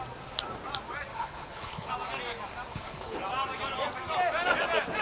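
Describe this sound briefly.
Voices of people on and around a football pitch calling out and talking, with a few short sharp clicks.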